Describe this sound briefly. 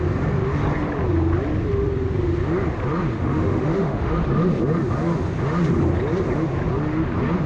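Jet ski engine running under way, its pitch wavering up and down as the throttle and load change, over a steady rushing noise.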